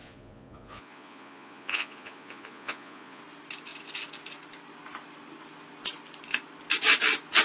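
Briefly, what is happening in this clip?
Workshop sounds of metal parts and tools clinking and knocking while a scooter's front fork and hub-motor wheel are assembled, with a few short loud bursts of a cordless impact wrench tightening the axle nut.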